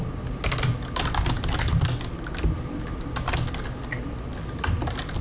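Typing on a computer keyboard: quick, irregular key clicks in short runs with brief pauses between them.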